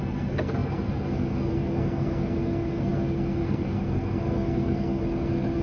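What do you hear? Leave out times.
New Holland combine running while harvesting wheat, heard inside the cab: a steady machine hum.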